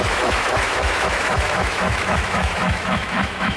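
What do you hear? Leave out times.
Studio audience applauding.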